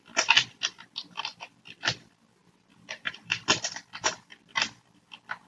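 Computer keyboard being typed on: a quick, irregular run of faint key clicks, with a pause of about a second halfway through.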